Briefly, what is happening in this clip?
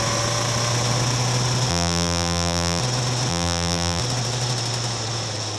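Racing kart engine running hard, heard onboard: a loud, continuous engine note.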